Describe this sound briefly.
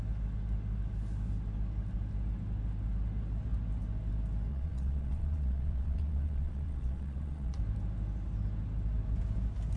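Car driving on a road: a steady low rumble of engine and tyres, with scattered light clicks and rattles.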